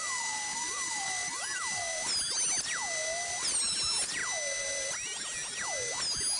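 Benchtop thickness planer running with a glued-up hardwood board passing through it. Its motor whine drops sharply in pitch and recovers again and again, about every second or so, as the cutterhead bogs under the cut.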